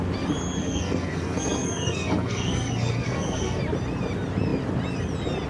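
A sailboat motoring with its sails down: a steady low engine hum under water and wind noise. Over the middle of the stretch, birds give a string of short, high calls that rise and fall in pitch.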